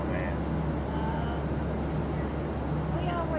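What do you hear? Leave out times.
Steady low drone of an airliner cabin in flight, unchanging throughout.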